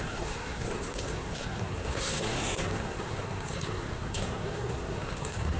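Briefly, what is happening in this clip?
Close-up eating sounds: fingers squishing and mixing soft rice.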